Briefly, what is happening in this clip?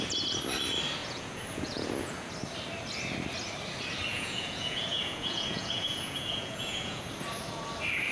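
Several birds chirping and calling, faint.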